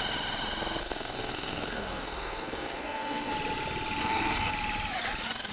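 Cordless 20 V drill running under load, a twist bit boring into a 3-inch-thick block of wood: a loud, steady, high-pitched motor whine that wavers and breaks up in the last second.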